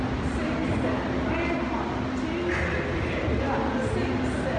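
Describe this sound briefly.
Indistinct voices over a steady low hum and rumble.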